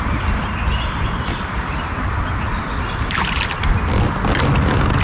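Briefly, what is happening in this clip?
Outdoor creek ambience from a kayak: a steady rush of moving water with a low wind rumble and faint bird chirps.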